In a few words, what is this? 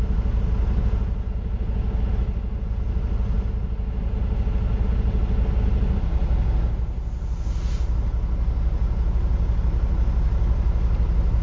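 truck engine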